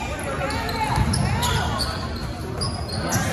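Basketball game in a gymnasium: a ball bouncing on the hardwood floor among players' movement and background voices.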